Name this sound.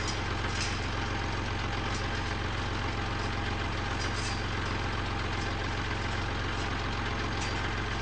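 tractor engine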